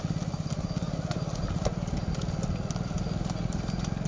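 Several motorcycles running slowly in low gear, their engines puttering steadily, with the hooves of a young trotting bull clopping on a dirt road.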